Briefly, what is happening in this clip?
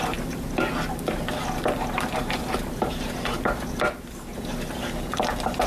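A utensil stirring and scraping a thick cream cheese and sour cream mixture around a mixing bowl, with irregular clicks and taps against the bowl, over a low steady hum.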